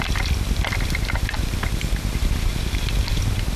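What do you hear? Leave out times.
Small songbirds bathing in a shallow birdbath.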